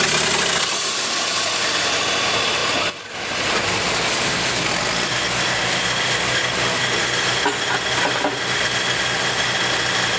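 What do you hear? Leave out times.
John Deere pulling tractor's engine running hard under full load as it drags the weight sled.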